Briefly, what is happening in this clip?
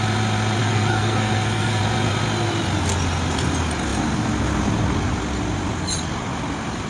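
Diesel engine of a Demag AC 615 mobile crane running steadily at raised revs.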